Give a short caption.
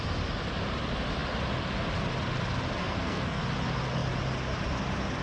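Water pouring down a small rock waterfall, a steady rushing splash heard close up.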